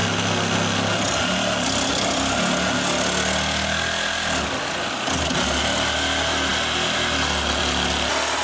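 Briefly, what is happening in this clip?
Cordless reciprocating saw running as it cuts into the plastic heater box behind the dashboard, its level shifting a little along the way.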